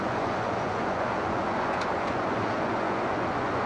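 Steady rushing roar of strong tornado winds on a camcorder's microphone.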